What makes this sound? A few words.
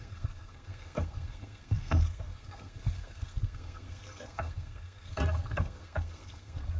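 kayak paddle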